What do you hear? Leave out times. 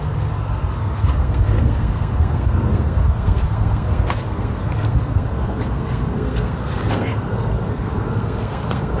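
Steady low outdoor rumble with a few faint, scattered clicks and taps.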